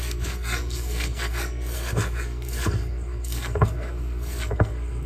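Chef's knife cutting through cooked chicken breast and knocking down onto a cutting board: several short taps at uneven intervals, with a soft scraping of the blade between them, over a steady low hum.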